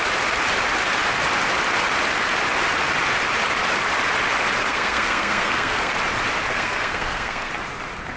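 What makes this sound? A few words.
audience applause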